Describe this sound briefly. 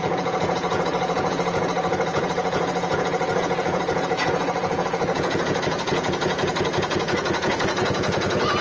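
Railroad speeder's small engine running steadily with a rapid mechanical chatter as the car rolls along the track.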